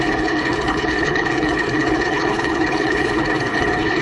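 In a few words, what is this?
truck engine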